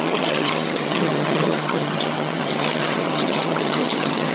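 A hooked brown trout splashing at the surface as it is played in, with the louder splashes about one and a half seconds in, over the steady rush of river rapids.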